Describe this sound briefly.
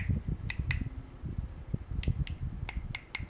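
Small plastic clicks and taps from a toy lipstick and its cap being handled, pulled apart and fitted together: about a dozen short, sharp clicks at uneven intervals, over a low rumble of handling noise.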